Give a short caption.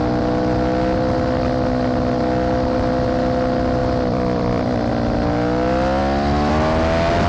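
Motorcycle engine pulling through the gears.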